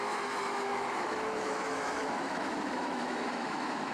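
Engines of several race cars running at speed around the track, a loud steady blare of engine noise.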